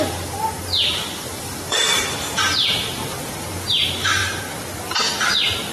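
A bird calling repeatedly and faintly: short high chirps that sweep downward, about one a second. Two sharp clicks are also heard, the louder one about five seconds in.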